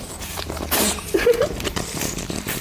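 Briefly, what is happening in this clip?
Short, breathy, noisy sounds from French bulldogs at close range.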